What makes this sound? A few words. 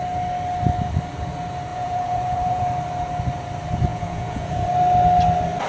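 hair dryer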